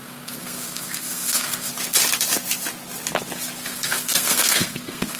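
A Jack Russell terrier puppy chewing and pawing at a stiff white sheet: irregular crinkling and rustling with sharp clicks, starting about half a second in.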